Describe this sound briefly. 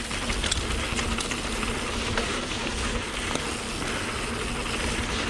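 2018 YT Capra mountain bike running fast down a dirt jump trail: steady tyre roar on packed dirt, chain and frame rattle, and wind on the chin-mounted camera, with a few brief lulls in the noise.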